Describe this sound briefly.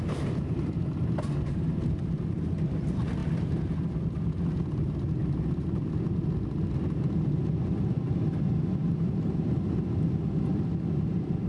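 Loud, steady rumble inside the cabin of a Boeing 777 landing, heard from a seat over the wing: engine, airflow and wheels rolling on the runway.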